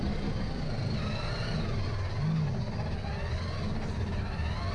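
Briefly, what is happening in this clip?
Electric ride-on toy car driving, its motor and gearbox whining in a pitch that rises and falls again and again as it speeds up and slows, over a steady low rumble.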